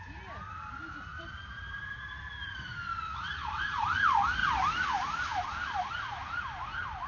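Police car siren: a slow rising and falling wail, switching about three seconds in to a fast yelp of about three sweeps a second, loudest soon after the switch.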